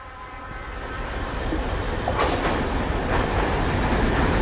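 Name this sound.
passenger train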